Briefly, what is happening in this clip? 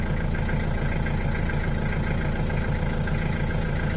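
A vehicle engine idling steadily: an even, unchanging low hum.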